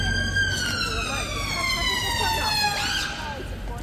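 Emergency vehicle siren in wail mode on the street: one long tone that climbs slowly, then slides steadily down in pitch and cuts off about three seconds in.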